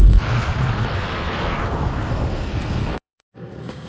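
A car driving on a gravel road, heard from inside the cabin: a heavy low rumble, then a steady hiss of tyre and road noise. It cuts off suddenly about three seconds in.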